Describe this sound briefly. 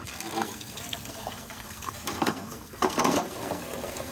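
XL bully dogs lapping water from a metal pail and panting.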